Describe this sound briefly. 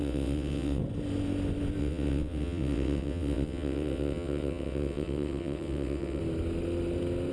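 Yamaha sport quad ATV engine running under throttle, heard close up from on the machine.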